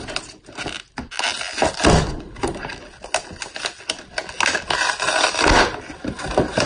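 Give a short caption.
Plastic blister packaging on a cardboard card crackling and tearing as light bulbs are pulled out of it, in irregular bursts with a few sharp, louder cracks.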